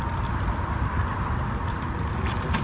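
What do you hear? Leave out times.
Low, gusting rumble of wind on the microphone, with light splashing and trickling of water as gutted fish are rinsed by hand.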